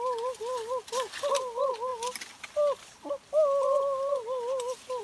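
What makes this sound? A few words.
bird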